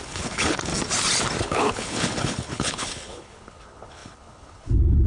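Nylon fabric swishing and rustling in short bursts as a person in a down jacket moves and brushes the wall of a small tent. About five seconds in a loud, steady low rumble starts suddenly.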